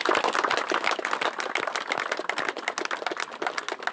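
A group clapping: a round of applause, dense at first and thinning out toward the end.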